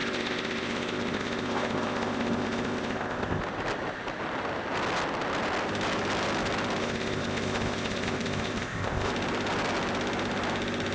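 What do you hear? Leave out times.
Vehicle engine running at a steady pitch, mixed with wind noise, heard from inside the moving vehicle.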